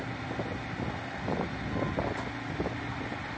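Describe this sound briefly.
Amphibious excavator's engine working hard as it crawls its pontoon tracks up the ramps onto a self-loader trailer.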